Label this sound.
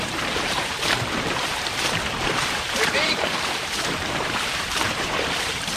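paddles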